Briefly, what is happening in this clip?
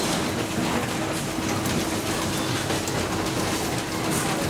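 Steady running noise of motor-stator production-line machinery. A constant hum runs under it, with a few sharp clicks and knocks.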